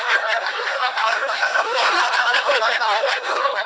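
Laughter from several overlapping voices, dense and continuous, cutting off suddenly near the end.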